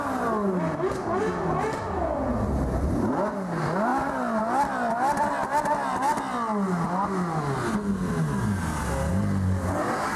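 Ferrari 458's V8 engine revved again and again in quick blips, its pitch rising and falling with each one. Near the end it drops back to a steady idle.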